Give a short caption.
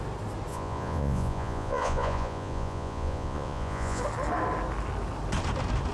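Goat brains frying in oil and onion liquid in a wok on a gas burner: a faint, steady simmer, with a few brief pitched calls in the background.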